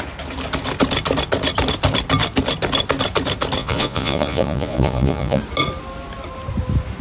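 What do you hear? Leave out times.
Wire whisk beating egg yolks and sugar in a glass bowl, clinking against the glass. First come scattered clinks and knocks.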